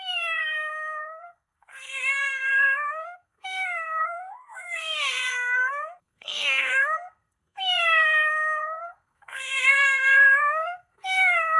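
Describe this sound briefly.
A cat meowing over and over.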